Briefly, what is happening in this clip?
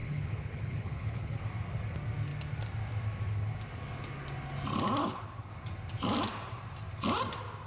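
Pneumatic impact wrench running a front wheel's lug nuts on, in short rattling bursts.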